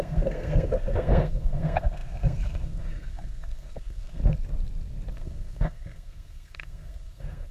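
Muffled underwater sound as a snorkeller ducks under and dives: splashing and water movement at first, then a low rumble of water with a few sharp clicks and knocks, quieter in the second half.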